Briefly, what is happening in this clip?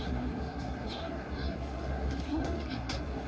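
Electric freight locomotive running along the line, heard from inside the driver's cab.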